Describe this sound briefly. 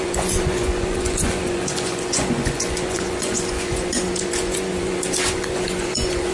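Metal fork clinking and scraping against a ceramic plate while eating noodles: light, irregular clicks and taps scattered throughout, over a faint steady hum.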